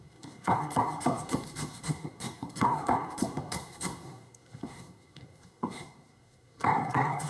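Cleaver slicing lemongrass stalk on a thick round wooden chopping board: short runs of quick, sharp knocks of the blade hitting the wood, with brief pauses between runs.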